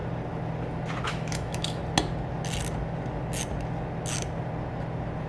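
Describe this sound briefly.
Ratchet wrench clicking in short, irregular bursts as the bolts of a refrigeration compressor's shaft-seal cover plate are run down quickly, over a steady low hum.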